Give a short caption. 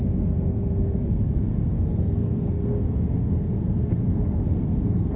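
Airbus A320 cabin noise heard from a window seat over the wing during descent: the steady roar of the jet engines and the rushing air, with a steady hum running through it.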